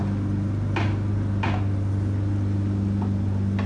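A few light clicks and taps from painting tools being handled at the work table, the two loudest about one and one and a half seconds in, over a steady low hum.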